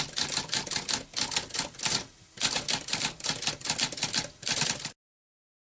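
Typewriter typing: a fast run of keystrokes with a brief pause about halfway, stopping suddenly a little after four and a half seconds in.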